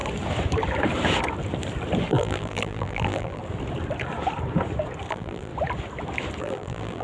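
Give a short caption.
Wind buffeting the microphone over water moving around a small fishing boat, with scattered knocks on the boat.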